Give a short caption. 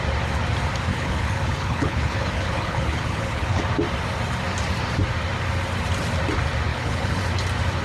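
A knife blade scraping and cutting a soft, crumbly block of reformed powder over a bowl of loose powder.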